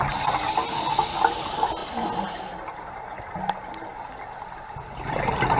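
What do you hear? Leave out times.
A scuba diver breathing through a regulator underwater.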